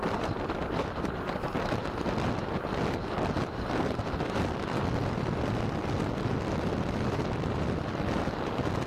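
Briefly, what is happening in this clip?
Steady wind rush over the microphone of a camera riding on a road bike at race speed, with scattered small clicks and rattles.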